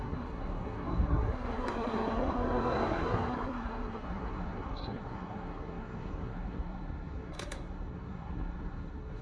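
Canon EOS M50's focus-confirmation beep, a short high note, then about two and a half seconds later the shutter's double click as a photo is taken. Beneath them a steady rumble of background noise swells for a few seconds near the start.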